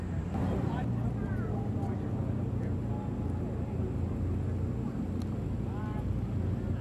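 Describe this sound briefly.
Background chatter of people over a steady low engine rumble.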